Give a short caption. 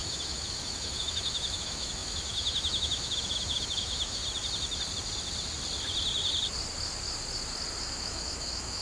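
A chorus of crickets and other insects trilling steadily in overlapping high-pitched, pulsing songs.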